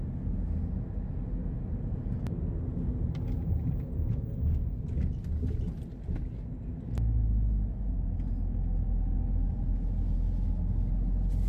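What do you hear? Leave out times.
Steady low rumble of a car driving along a road, heard from inside the cabin.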